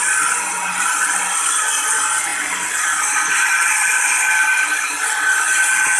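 Electric cassava and coconut grater running steadily while a peeled cassava root is pressed into it and grated to pulp: a loud, even grinding rattle from the machine.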